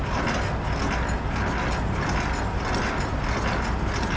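Semi-truck engine idling with a steady low rumble, with a quick, irregular patter of light mechanical clicks over it.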